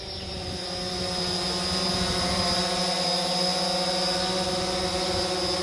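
Multirotor drone's motors and propellers whining steadily, several even tones with a high whine on top, growing slightly louder in the first couple of seconds.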